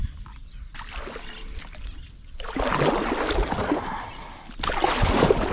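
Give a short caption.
Kayak paddle working in shallow marsh water.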